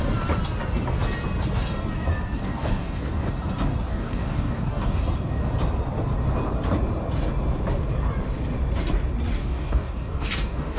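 Narrow-gauge steam train, the Talyllyn Railway's locomotive Tom Rolt with its coaches, rolling slowly past. First the engine goes by, then the coaches, with a steady rumble and a few sharp clacks from the wheels in the second half.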